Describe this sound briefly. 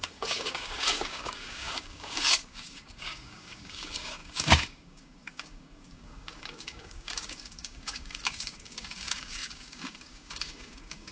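Unpacking by hand: a cardboard box and its packing being handled, with scattered rustling and crinkling and a few sharper knocks.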